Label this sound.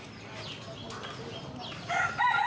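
rooster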